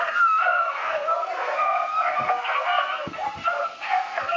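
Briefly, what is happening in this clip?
A pack of rabbit-hunting dogs baying and yipping, many voices overlapping without a break.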